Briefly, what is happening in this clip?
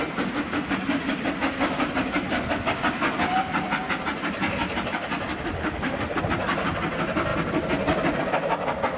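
Steam locomotive working a train, its exhaust beats coming in a steady, even rhythm over a hiss.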